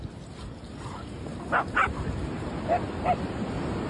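A dog giving short barks: two in quick succession about two seconds in, then two fainter ones about a second later.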